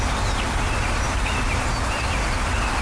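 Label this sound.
train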